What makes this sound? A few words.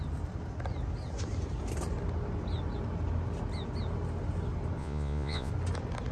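bird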